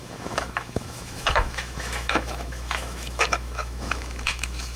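Armature of a brushed pancake DC motor being worked out of its housing against the pull of strong neodymium magnets: scattered clicks and light metal knocks, the sharpest about four seconds in.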